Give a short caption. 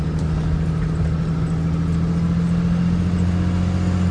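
Truck engine running steadily as heard from inside the cab on a dirt road, with a few sharp clicks and rattles.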